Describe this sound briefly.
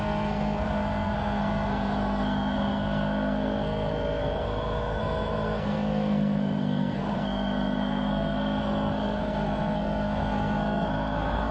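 Sport motorcycle engine heard from a camera mounted on the bike while it is ridden hard.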